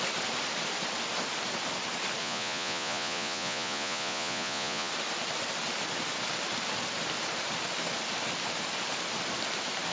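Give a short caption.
Waterfall.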